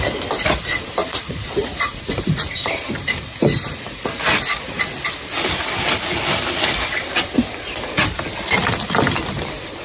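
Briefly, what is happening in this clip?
Metal pots, pans and cooking utensils clinking and knocking against each other in short, irregular taps, with occasional scrapes.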